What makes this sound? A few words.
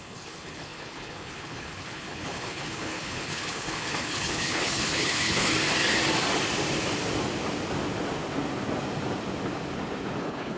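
steam train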